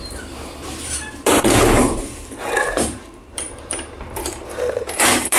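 Scattered handling noises: a few short rustles, the loudest about a second in, and some light clicks.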